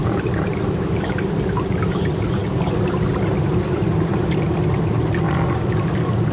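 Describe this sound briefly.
Forest fire's flames roaring: a steady rushing noise with many faint scattered crackles.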